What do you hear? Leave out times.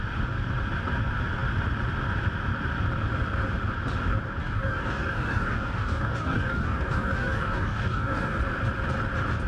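Motorcycle at a steady cruise on the open road: an even engine drone mixed with wind and tyre rush, with no change in speed.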